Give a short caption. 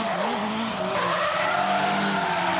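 Drift cars sliding at full throttle: engines revving up and down over and over as the throttle is worked through the drift, over the hiss and squeal of spinning, sliding tyres. The sound changes abruptly several times between cars.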